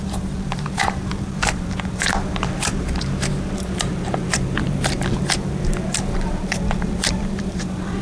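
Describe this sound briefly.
Slime clicking and popping as fingertips press into it and pull away.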